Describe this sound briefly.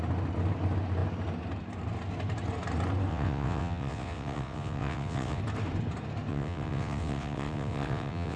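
Supercharged Holden Torana drag car's engine idling with a deep, steady rumble just after its burnout.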